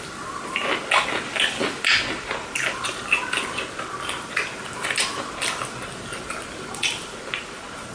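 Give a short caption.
Close-up chewing and biting of fried chicken: soft, wet mouth sounds broken by many small, irregular clicks and crunches.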